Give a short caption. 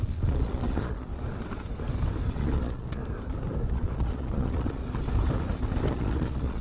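Mountain bike descending a dirt trail: tyres rolling over roots and rocks, with frequent short knocks and clatter from the bike, over a steady low rumble.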